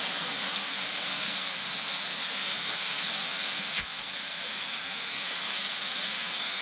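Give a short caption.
A small waterfall rushing steadily down over rock.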